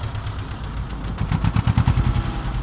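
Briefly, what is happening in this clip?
Farm tractor's diesel engine running steadily at working revs.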